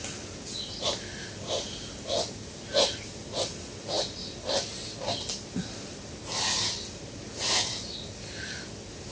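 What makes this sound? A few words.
ink dauber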